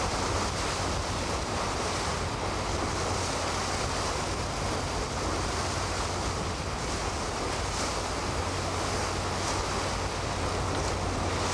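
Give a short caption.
Wind buffeting the microphone over choppy water: a steady rushing noise with brief louder swells of hiss now and then.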